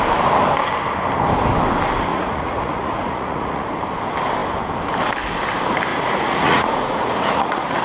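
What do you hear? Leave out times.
Ice skate blades scraping and carving across rink ice in repeated strides, heard up close from the skater's own skates.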